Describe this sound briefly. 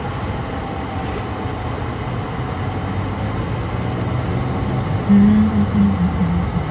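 Car cabin noise while driving in slow highway traffic: steady engine and tyre rumble.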